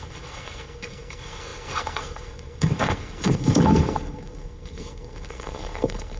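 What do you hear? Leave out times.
Handling of a heavy six-barrelled minigun.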